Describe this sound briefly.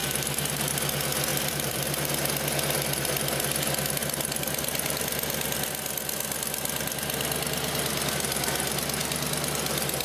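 Supercharged 357 cubic inch small block Chevy V8, topped by a 6-71 blower and two Holley carburettors, idling steadily.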